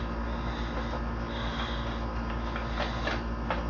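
The metal hard-drive cage of a darkFlash DLV22 PC case being worked loose and slid out of the steel chassis: a brief rustle at the start, a scrape in the middle and a few light clicks, over a steady low hum.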